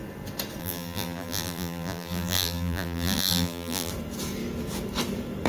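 Stone pestle (ulekan) grinding sambal paste on a flat stone mortar (cobek): irregular gritty scrapes and clicks, with a few sharper knocks of stone on stone.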